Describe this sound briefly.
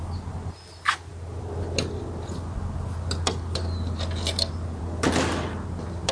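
A rubber wiper refill being slid into the metal channel of a rear window wiper blade, heard as intermittent soft scrapes and sharp little clicks of rubber and metal. A steady low hum runs underneath, with faint bird chirps.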